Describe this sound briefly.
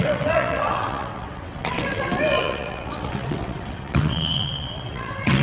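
Players shouting during an indoor soccer game, voices echoing in a large gym hall, with ball kicks and thuds on the court floor.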